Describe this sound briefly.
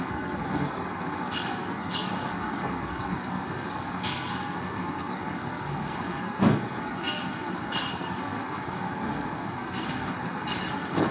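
Steady low rumble and hiss of background noise.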